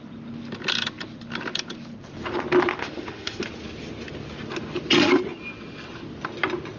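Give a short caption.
Scattered small metal clicks and clinks as a nut is wrenched off a fuel level sender and the sender's metal tube is worked apart.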